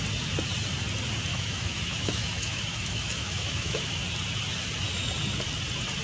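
Steady rain falling on forest foliage, with a few sharper drip ticks.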